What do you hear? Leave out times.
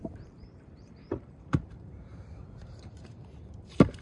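Sharp wooden knocks and clacks, about ten spread irregularly, some in quick pairs, as of split firewood logs being handled and knocked together.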